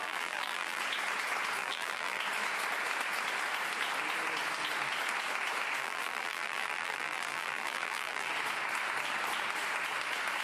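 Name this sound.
applause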